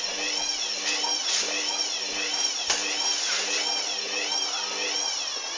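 Hoover Dynamic washing machine on a spin cycle: a motor whine whose pitch wavers up and down in even waves a little under twice a second, over a steady hum. Near the end the hum stops and the sound begins to fade as the drum slows.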